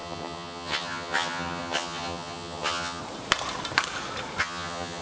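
Rackets striking a speedball, the ball tethered to a central pole, in a fast rally: about seven sharp hits at uneven gaps of half a second to a second, starting about half a second in.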